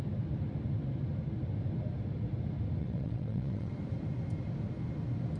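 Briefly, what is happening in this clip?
Steady low rumble of a vehicle in motion, unbroken throughout, with a faint constant whine above it.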